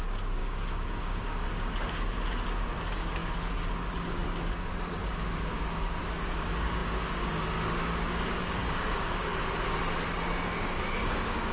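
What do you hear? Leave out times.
A bus's diesel engine running under way, with heavy road rumble inside the driver's cab.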